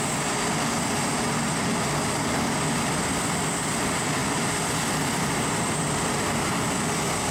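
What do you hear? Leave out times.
Boeing 747-8F's four GEnx turbofans running at taxi power: a steady loud jet rumble with a thin high whine on top.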